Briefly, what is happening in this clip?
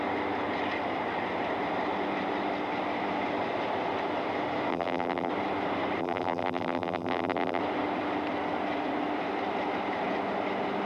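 Diesel-electric locomotive engine running with a steady, loud drone as the locomotive hauls tank cars past, its exhaust smoking.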